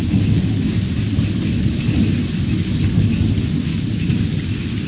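Thunderstorm: a continuous low rumble of thunder with rain falling.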